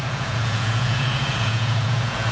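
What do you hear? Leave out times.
EMD WDP-4 diesel locomotive running past with a passenger train.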